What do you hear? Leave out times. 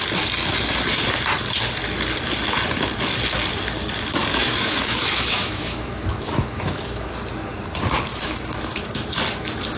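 Plastic shrink wrap being torn and peeled off a Blu-ray case, crinkling and crackling with many small clicks.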